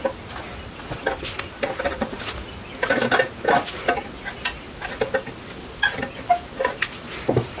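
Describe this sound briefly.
Scattered light clicks and taps of small metal toy-truck parts being handled and set down on a workbench, at irregular times.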